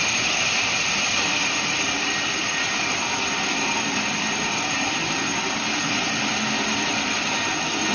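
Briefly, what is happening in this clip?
Sawmill band saw running and cutting mahogany timber, a steady high whine and hiss. Its sound dips and shifts a few times.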